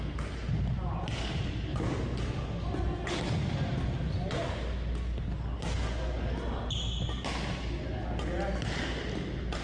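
A badminton rally in a large gym: a string of sharp racket hits on the shuttlecock, about one every second or so, with two brief shoe squeaks on the hardwood floor about six and a half and nine and a half seconds in, over the echoing chatter of the hall.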